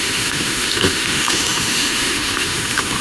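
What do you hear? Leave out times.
Bacon and an egg sizzling in a skillet on a cartridge gas camp stove.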